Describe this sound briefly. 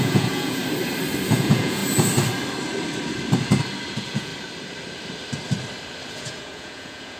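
Wheels of a passenger train's coaches clacking over rail joints, a rhythm of knocks that fades away as the last coach recedes.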